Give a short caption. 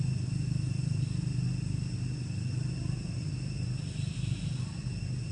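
Outdoor ambience: a steady low rumble, with a constant thin high-pitched whine above it.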